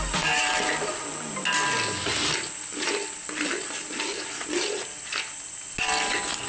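Metal spatula scraping and clacking against a wok as egg and sliced sausage are stir-fried, with oil sizzling steadily underneath.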